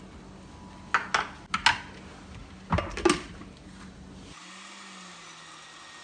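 A handful of sharp knocks and clinks as a plastic lid and measuring cup are handled against a glass blender jar and the lid is set down on it.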